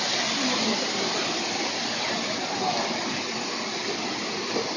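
Outdoor ambience: a steady hiss with faint, distant voices now and then.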